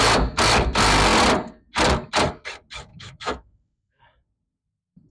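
Cordless impact wrench hammering on a fuel-tank strap bolt in about ten short trigger bursts, the later ones shorter and fainter, stopping about three seconds in.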